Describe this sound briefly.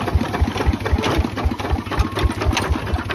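Single-cylinder Kubota ZT155 diesel of a two-wheel walking tractor running with a steady, rapid thudding beat, growing louder as it comes closer.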